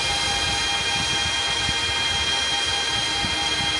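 Full-size ASIC Bitcoin miners running, their high-speed cooling fans making a steady rush of air with several high, steady whining tones on top.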